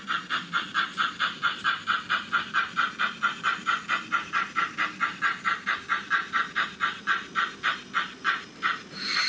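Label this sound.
steam locomotive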